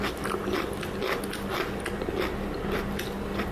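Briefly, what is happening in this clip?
Close-miked chewing of rice mixed with curry, with many short wet mouth clicks and lip smacks, and fingers mixing rice on a steel plate between mouthfuls.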